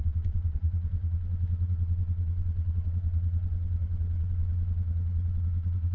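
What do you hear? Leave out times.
Polaris RZR Pro XP side-by-side's turbocharged twin-cylinder engine running at a steady pace with a deep, pulsing drone.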